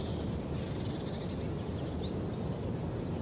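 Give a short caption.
Outdoor background: a steady low rumble with small birds chirping now and then in short, high calls.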